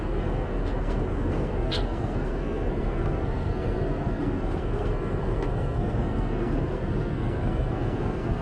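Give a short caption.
Fishing boat's inboard engine running steadily under way, a dense low rumble with a few faint clicks.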